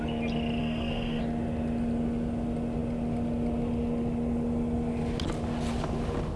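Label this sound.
goose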